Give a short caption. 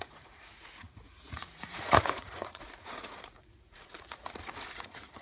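Cardboard mailer box being opened by hand.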